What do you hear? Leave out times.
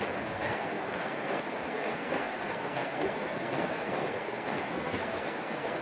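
Storm-swollen creek of muddy runoff rushing and churning over rocks in a steady loud rush.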